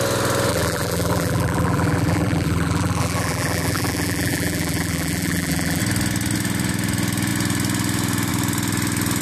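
Small gasoline engine of a 3-inch portable water pump running steadily just above idle while it pumps water.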